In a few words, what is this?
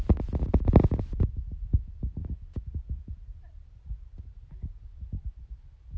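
microphone handling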